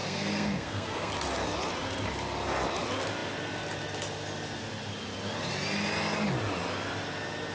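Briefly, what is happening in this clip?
Henry Extra canister vacuum running with its turbo brush head being worked back and forth over a shaggy rug.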